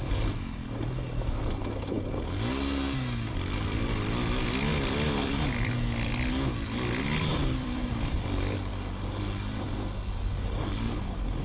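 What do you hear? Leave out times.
2008 Suzuki LTZ 250 quad's four-stroke engine under load, rising and falling in pitch again and again as the rider accelerates, shifts and backs off around the motocross track. A steady rushing noise runs underneath.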